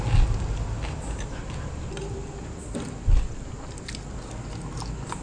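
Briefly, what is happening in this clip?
Close-up biting and chewing of a soft-bun aloo tikki burger, with wet mouth sounds and scattered small clicks.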